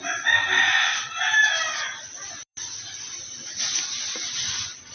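A single drawn-out animal call, about two seconds long, starting just after the beginning, with a fowl-like crowing character.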